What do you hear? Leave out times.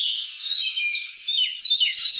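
Many small birds chirping and trilling at once: a continuous chatter of short rising and falling calls and rapid trills.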